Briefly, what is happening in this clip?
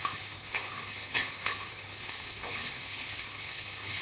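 Chopped vegetables sizzling in oil in a frying pan, with a spoon scraping and clicking against the pan as they are stirred.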